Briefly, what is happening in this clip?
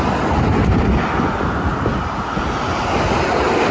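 Wind buffeting the microphone of a camera carried on a moving bicycle, mixed with the noise of car traffic passing in the lanes alongside.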